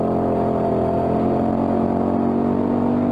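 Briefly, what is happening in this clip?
Hobby stock dirt-track race car's engine heard from inside the cockpit under racing load, running loud and steady.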